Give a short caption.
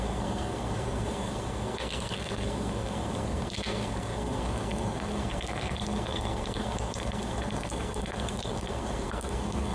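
Silicone spatula stirring a white chocolate glaze mixture in a glass bowl.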